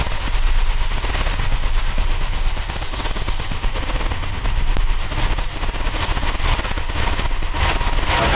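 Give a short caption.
Steady low rumble of a moving vehicle heard from inside its cabin, loud.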